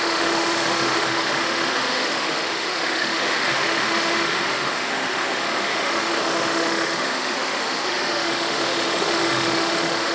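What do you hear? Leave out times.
Vacuum cleaner running steadily while vacuuming, its motor hum fading in and out. One of the motor's two bearings has just been replaced, and the other is thought to need it too.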